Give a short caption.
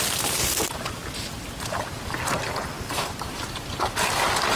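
Wading through shallow muddy water among lotus plants.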